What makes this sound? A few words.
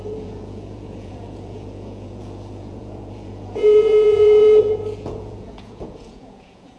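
horn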